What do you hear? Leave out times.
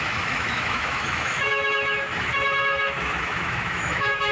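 Truck horns tooting repeatedly over the running engines of a convoy of heavy dump trucks.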